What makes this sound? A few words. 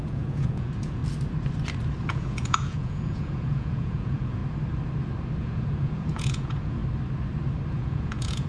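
ratchet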